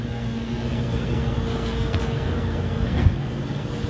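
Steady mechanical hum with two held tones, which stop with a short knock a little after three seconds in.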